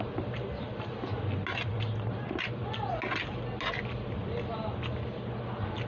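A metal spoon clinking and scraping against a plate while rice is scooped up, with four sharp clinks between about one and a half and three and a half seconds in.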